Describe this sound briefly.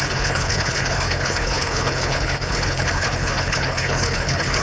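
Tractor's diesel engine running steadily with a fast, even clatter.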